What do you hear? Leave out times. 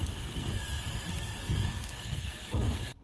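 Whole spices in liquid simmering in a stainless steel saucepan on a gas hob.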